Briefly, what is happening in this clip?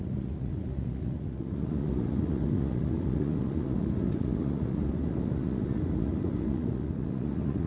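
Steady roar inside the cabin of a Boeing 737-900ER climbing after takeoff: its CFM56-7B engines and the rushing air, heard from a window seat behind the wing.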